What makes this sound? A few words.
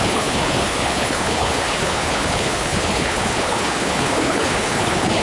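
ocean surf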